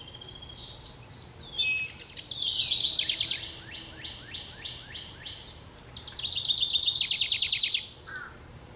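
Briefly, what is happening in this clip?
Blue jay calling.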